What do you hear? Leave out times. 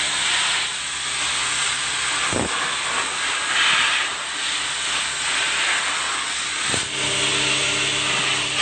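High-pressure washer jet spraying against a truck's underside, a loud steady hiss over the steady hum of a HAWK 300-bar pressure washer pump.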